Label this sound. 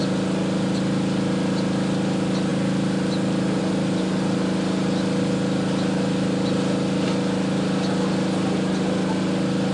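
machine hum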